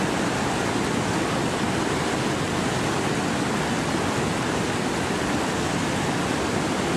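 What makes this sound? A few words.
river rapids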